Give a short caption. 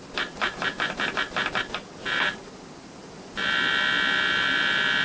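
Key-click beeps from the built-in speaker of a Hitachi Basic Master Level 3 Mark 5: a quick run of about ten short clicks, a slightly longer one.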